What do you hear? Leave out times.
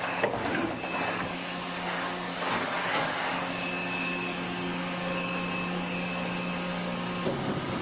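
Mitsui Seiki HU63A horizontal machining center running under power.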